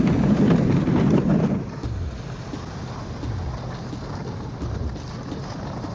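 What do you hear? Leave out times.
Wind buffeting the microphone over the rumble and hiss of a sled being towed across snow-covered ice by a motorized snow dog.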